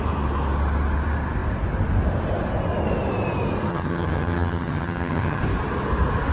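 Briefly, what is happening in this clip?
City road traffic.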